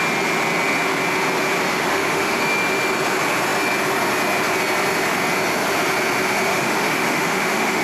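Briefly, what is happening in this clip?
HMG CANDELA75 HDPE pipe extrusion line running: the extruder's electric drive motor and barrel cooling fans make a loud, steady machine noise with a steady high-pitched whine over it.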